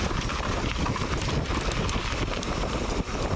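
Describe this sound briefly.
Wind buffeting the microphone of a handlebar-mounted action camera on a mountain bike riding downhill on a dirt trail, with tyre noise and many small knocks and rattles from the bike over bumps.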